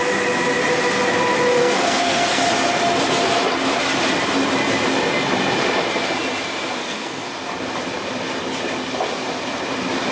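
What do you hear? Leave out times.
Kowloon–Canton Through Train's double-deck passenger coaches passing at speed, with a steady rumble and the clatter of wheels over the rails.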